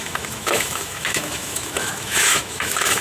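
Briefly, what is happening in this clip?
Dry red dirt lumps crumbling and crunching in bare hands.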